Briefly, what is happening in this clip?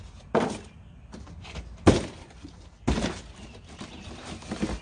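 Cardboard boxes and styrofoam packing being handled on concrete: a series of knocks and rustles.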